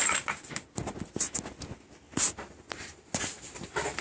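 Handling noise: scattered clicks and taps as hard plastic brush-cutter guard parts and a bagged tool kit are moved about and set down on a wooden floor.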